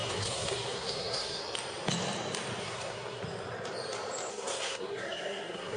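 Table tennis rally: the celluloid ball clicks sharply and irregularly off bats and tables, and more rallies are going on at neighbouring tables. Under it runs the steady background din of a busy hall.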